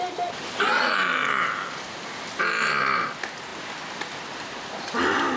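Water trickling and splashing from a garden hose as it fills a toy water gun, a steady hiss throughout. Over it, a toddler's voice calls out three short times, the loudest sounds.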